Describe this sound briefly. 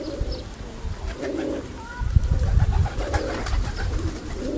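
Domestic pigeons cooing over and over, short low calls following one another throughout. A few low rumbles on the microphone break in at intervals.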